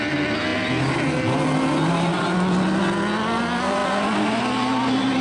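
Racing car engine running hard, its pitch dropping in the first second or so, then climbing steadily for several seconds.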